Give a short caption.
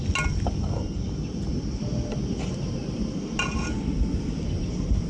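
Metal ladle clinking against a metal cooking pot while soup is stirred.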